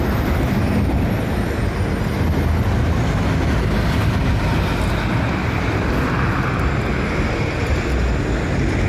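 Road traffic passing close by, a steady mix of engine and tyre noise, with wind rumbling on the microphone. The sound drops away near the end.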